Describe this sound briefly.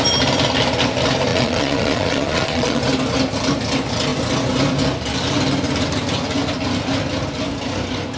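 Car engines running steadily at low revs, close by.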